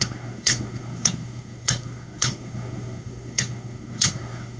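A small magnet clicking against a folding knife's steel liners and backspacer: about eight sharp, irregular clicks, checking whether the backspacer is steel or titanium.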